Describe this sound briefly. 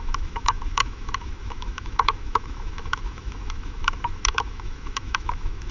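Trail camera's own night recording.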